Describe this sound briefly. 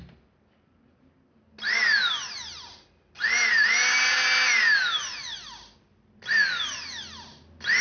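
The small brushed motor of a Multimix hand mixer, out of its housing, is switched on and off in four short runs. Each run starts with a whine that rises as it spins up and falls away as it coasts down. The motor is running again after its carbon brushes were scraped clean.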